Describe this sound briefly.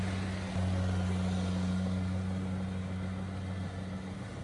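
Kubota rice combine harvester running steadily as it cuts and threshes rice, its diesel engine hum mixed with threshing and cutting noise.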